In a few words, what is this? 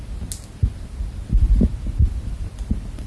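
thumps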